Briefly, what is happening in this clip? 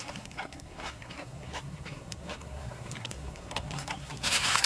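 Close-miked chewing and crunching of a nori-wrapped sushi burrito, with many short mouth clicks, over a steady low hum of car background noise.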